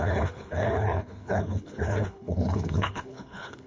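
Labrador retriever growling in play while tugging on a rope toy, in rough pulses, about six of them.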